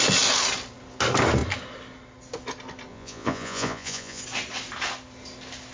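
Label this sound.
cordless drill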